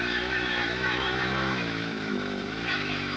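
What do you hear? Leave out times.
Two-stroke chainsaw engine of a homemade all-wheel-drive motorcycle running under load while riding, its pitch rising and falling continuously as the throttle is worked.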